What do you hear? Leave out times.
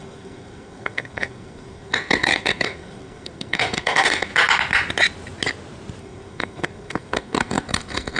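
A hooked-blade hand deburring tool scraping along the cut edge of an aluminum panel, shaving off laser-cutting slag and burr.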